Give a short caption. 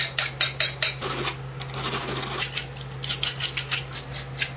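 Copper pipe and metal hand tools clinking and scraping.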